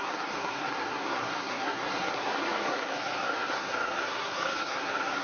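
A pressure washer's small engine running steadily, with no change in speed.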